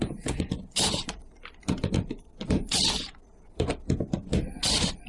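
A cordless screwdriver driving the bonnet screws into a plastic irrigation valve: irregular clicks and knocks of the bit and the plastic, with a few short hissy bursts, as the screws are snugged down on the rebuilt valve.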